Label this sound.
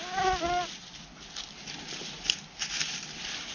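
insect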